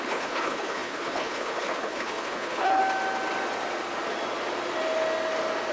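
Railway station platform ambience between announcements: a steady wash of train and platform noise, with a brief steady tone about halfway through and another near the end.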